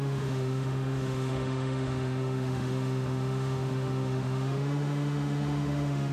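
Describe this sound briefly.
Jet ski engine running at cruising speed.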